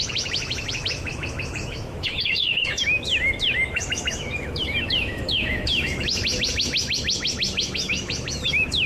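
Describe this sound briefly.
Birdsong.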